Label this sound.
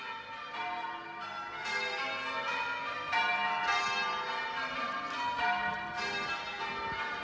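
church bell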